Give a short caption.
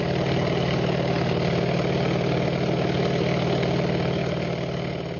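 Electric motor and propeller of a Durafly Brewster Buffalo RC foam warbird. It first flies past with its whine falling in pitch.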